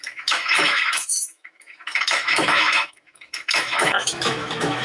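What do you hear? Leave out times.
Carbon-steel latch plates clinking and clattering against each other and against the steel die as they are handled, pressed and stacked. The noise comes in irregular bursts full of sharp metallic clicks, separated by short pauses.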